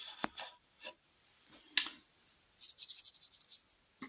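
Paintbrush dabbing and scraping across a canvas with acrylic paint: a run of short scratchy strokes, with one sharper, louder scrape about one and a half seconds in and a soft knock near the end.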